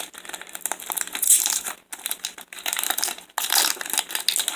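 Foil baseball card pack wrapper crinkling as it is torn open. It is loudest about one and a half seconds in and again through the last second or so.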